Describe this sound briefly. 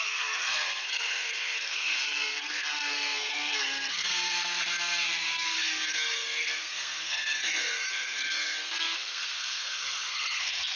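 Electric angle grinder with a cutting disc slicing through the thin sheet steel of a letterbox, its whine wavering in pitch as the disc is loaded.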